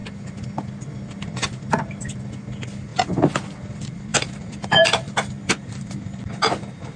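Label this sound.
biscuits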